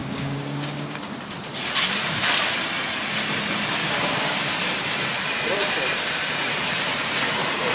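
Steady rain-like hiss of water spraying from a fire hose, starting suddenly about one and a half seconds in.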